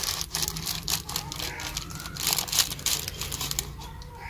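Dry rustling and crinkling handling noises with scattered sharp clicks, coming in irregular bursts that die down after about four seconds.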